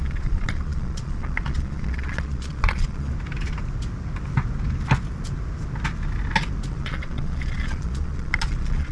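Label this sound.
screwdriver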